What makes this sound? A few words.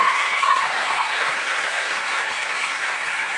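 applause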